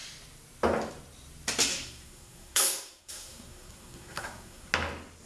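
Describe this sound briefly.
Irregular clicks, knocks and short scrapes as the last T40 bolts come out and the oil pan of a ZF6HP26 automatic transmission is worked loose.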